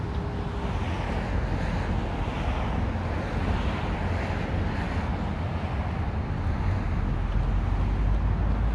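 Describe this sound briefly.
Street traffic passing, with wind buffeting the microphone.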